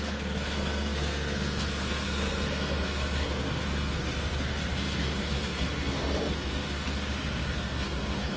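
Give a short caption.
New Holland Boomer 50 compact diesel tractor running steadily under load while driving a mini round baler through windrowed hay.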